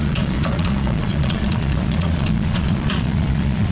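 A rapid, irregular run of light clicks from the elevator car's equipment, with a sharper click near the start and another near the end, over a steady low hum in the car.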